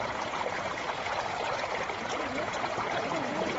磯崎村, Fengbin Township - Waves and tourists
Waves and tourists, Sound streams, Very Hot weather
Zoom H2n MS+XY
Hualien County, Fengbin Township, 花東海岸公路, August 2014